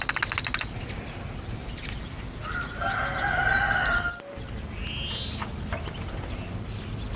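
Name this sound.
rooster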